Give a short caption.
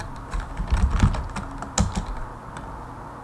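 Computer keyboard being typed on: quick, irregular runs of keystrokes with short pauses between them, over a steady background hum.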